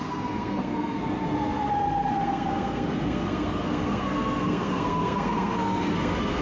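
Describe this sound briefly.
Lucknow Metro train pulling into the station.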